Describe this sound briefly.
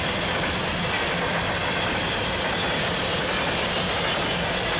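Empty coal hopper cars rolling past close by at speed, a steady noise of steel wheels on rail with clickety-clack from the rail joints.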